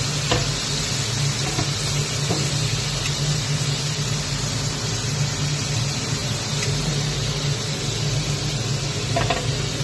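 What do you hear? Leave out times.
Thin slices of meat sizzling steadily on the ridged plate of an electric grill, with a few short light clicks scattered through.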